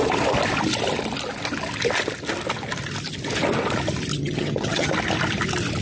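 Water trickling and splashing off a large scoop net full of wet, dead water grass as it is handled, with many small irregular clicks and crackles.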